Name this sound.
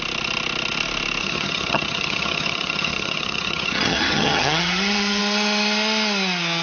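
chainsaw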